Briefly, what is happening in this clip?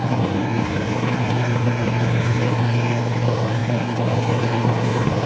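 Heritage diesel locomotive hauling a train of coaches past at close range, its engine running loud and steady under load, with wheel noise from the coaches.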